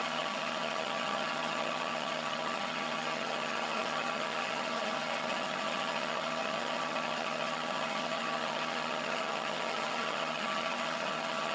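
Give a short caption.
MDF rose engine lathe running through a cutting revolution: a steady motor hum and whine with several fixed tones that do not change.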